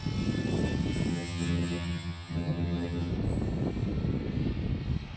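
Wind buffeting the microphone in gusts, the loudest sound, with the thin high whine of an electric CopterX 450 RC helicopter's brushless motor and rotors overhead, its pitch wavering a little.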